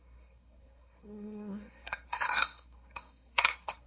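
Glass dishes being handled, with two clattering clinks of glass on glass about two and three and a half seconds in, the second the louder. Just over a second in there is a brief low steady tone.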